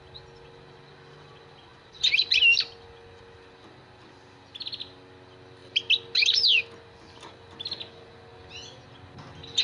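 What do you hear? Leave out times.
European goldfinch singing.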